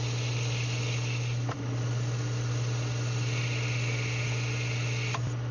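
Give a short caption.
13x40 manual metal lathe running with a steady low hum while a high-speed steel tool takes finish cuts on a 304 stainless steel bar.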